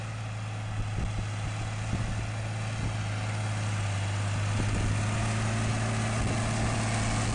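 John Deere 3140 tractor's six-cylinder diesel engine working under load while pulling a four-furrow plough: a steady low drone that grows louder as the tractor draws nearer, with a few short knocks.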